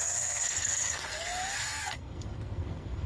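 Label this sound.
power drill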